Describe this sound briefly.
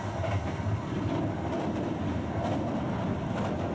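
Inside a Hankyu new 1000 series electric train while it is running: a steady rolling noise of the wheels on the rails, with irregular clicks as the wheels pass over rail joints.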